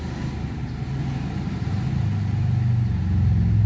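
Honda Civic inline-four engine idling, heard from inside the cabin. Its low hum swells louder about halfway through, then eases near the end. The idle is one the mechanic judges okay now that the battery ground wire is fixed.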